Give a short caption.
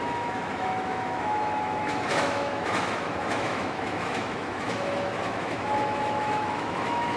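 GE U18C (CC 201) diesel-electric locomotive standing and running steadily at a station platform, with its engine and cooling noise filling the air.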